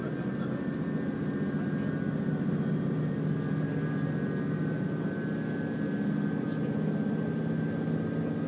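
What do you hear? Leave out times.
Cabin of a JR Shikoku 2000 series tilting diesel railcar under way: the diesel engine and transmission drone with several steady tones over the rumble of the wheels on the rails.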